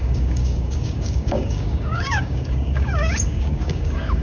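Golden snub-nosed monkey giving a few short, high, wavering calls, about two and three seconds in, the second dipping and then sweeping steeply up; a quick falling chirp comes just before them and a faint short call near the end.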